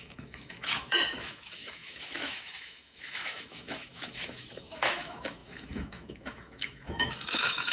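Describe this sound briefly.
Close-miked eating at a table: chewing.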